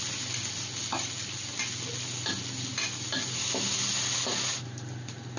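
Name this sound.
frying food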